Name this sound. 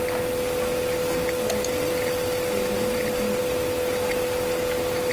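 computer mouse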